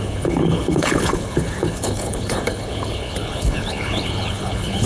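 Outdoor riverbank sounds: a few sharp knocks and rustles of fishing gear being handled at the water's edge, with faint bird chirps in the background.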